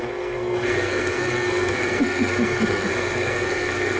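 Electric stand mixer running at speed, its beater whipping softened cream cheese in a steel bowl, with a steady motor hum that gets a little louder about a second in. A quick run of five short chirps comes about two seconds in.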